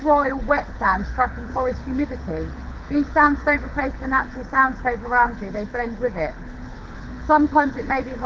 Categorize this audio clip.
Soundscapes > Nature